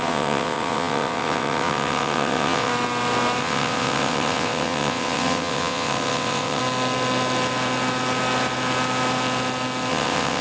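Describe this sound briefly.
FPV flying wing's motor and propeller running in flight, recorded from on board.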